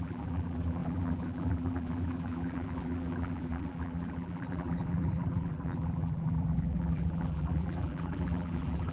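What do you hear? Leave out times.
Komatsu D85E crawler bulldozer's diesel engine running under load as the dozer pushes crushed stone, with the rock grinding and scraping under the blade and tracks. The engine note dips and picks up again a few times.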